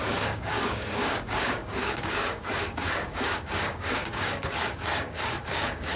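Sheet aluminium being rolled back and forth through an English wheel: a rhythmic rasping swish about three times a second as the panel is pushed between the wheels, stretching the metal to raise a curved area.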